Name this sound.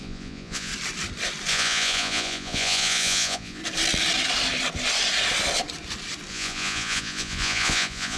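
rag wiping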